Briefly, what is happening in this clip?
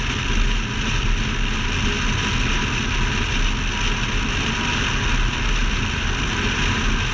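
Steady wind rush and road noise over a camera mounted on the outside of a C6 Corvette cruising at highway speed, with the car's V8 droning underneath at an even pace.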